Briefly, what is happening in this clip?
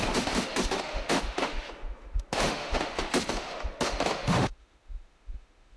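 Close automatic rifle and machine-gun fire: rapid bursts of shots, many overlapping.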